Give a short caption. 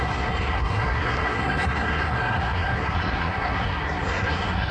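Outdoor ambience beside empty railway tracks: a low, uneven rumble with a few faint steady tones, and birds chirping now and then over it.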